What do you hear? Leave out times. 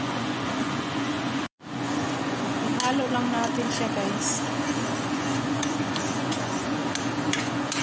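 A spoon stirring thick tomato sauce in a stainless-steel pot, with faint scrapes and clinks against the pot over a steady low hum.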